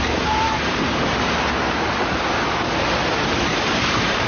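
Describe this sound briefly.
Loud, steady rushing noise, like strong wind, as the dust and debris cloud of a collapsing World Trade Center tower sweeps over the camera.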